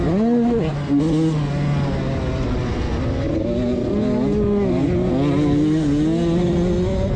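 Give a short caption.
Motocross dirt bike engine heard from on board, revving up and dropping back again and again as the rider accelerates, shifts gear and shuts off for corners, with a rushing noise over it.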